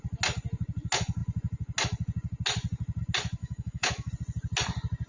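A motorcycle engine idling steadily, with seven sharp metallic clicks about every 0.7 seconds from hand work at the rear drum-brake arm of a motorcycle whose brake has failed.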